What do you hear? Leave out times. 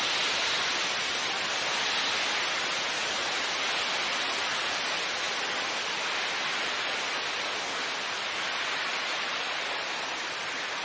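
Steady, even rushing hiss on a high-flying rocket's onboard camera audio, like static.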